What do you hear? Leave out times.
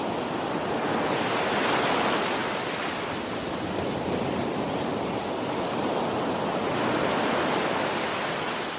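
Ocean surf.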